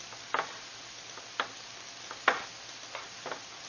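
Computer mouse clicking four times at uneven intervals, about a second apart, the third click the loudest, as menus and a settings dialog are opened.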